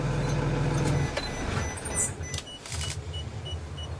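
Low steady hum of an idling vehicle engine, which drops quieter about a second in.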